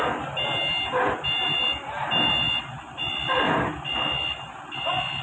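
A 7-ton forklift's reversing alarm beeps steadily, about one beep a second, as the forklift backs up under load. Underneath, the engine runs low and a few short shouts or calls cut in.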